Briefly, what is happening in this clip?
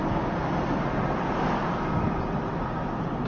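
Steady road and engine noise of a car driving along a town street.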